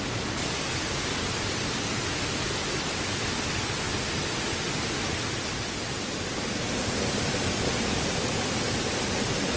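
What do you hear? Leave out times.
A small waterfall pouring into a rocky stream, a steady rush of water.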